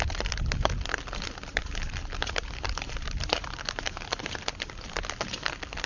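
Rain falling, with many sharp, irregular raindrop ticks close by over a steady hiss, and a low rumble that is loudest in the first second.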